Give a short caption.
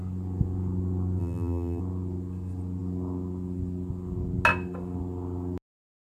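Scattered clicks, taps and knocks of hand work on a Craftsman bandsaw's metal housing and pulleys.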